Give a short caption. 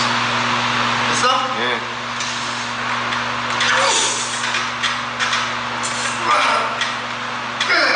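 A man straining, breathing hard and grunting as he lifts a 50 kg stack of weight plates on a loading pin by a strap, over a steady hum.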